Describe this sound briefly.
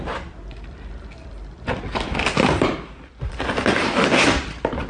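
A small cardboard box being opened by hand: a knife cut through its packing tape.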